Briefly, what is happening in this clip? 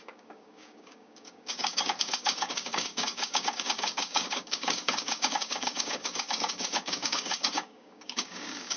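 Clover 747TF Hangul manual typewriter being typed on fast.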